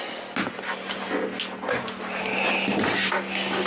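Pop-out wooden end cabinet of a travel trailer's kitchen island being pulled open: a few light clicks and knocks, busiest around three seconds in.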